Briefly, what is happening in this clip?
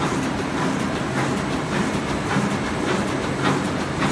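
A4 copy paper cutting machine running, a steady mechanical hum with a regular clacking as it cuts and feeds the sheets.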